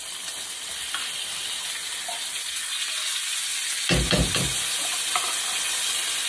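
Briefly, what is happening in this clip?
Onion and garlic sizzling steadily in a frying pan.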